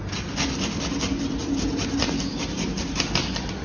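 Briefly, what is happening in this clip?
Garlic cloves grated on a small handheld metal grater.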